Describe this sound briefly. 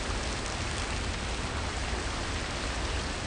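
Steady hiss and low rumble of light wind outdoors blowing on the microphone.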